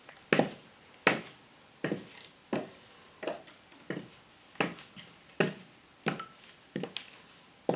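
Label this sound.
high heels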